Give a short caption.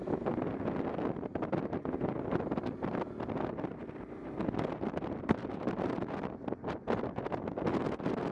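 Motorcycle engine running under way, its note rising and falling with the throttle.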